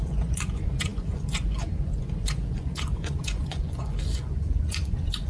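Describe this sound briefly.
Close-up chewing and crunching of crispy deep-fried crocodile meat and skin: many sharp, irregular crackles over a steady low rumble.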